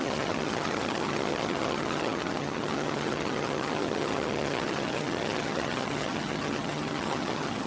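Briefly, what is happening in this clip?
Freefall wind rushing hard and steadily over a skydiving camera's microphone.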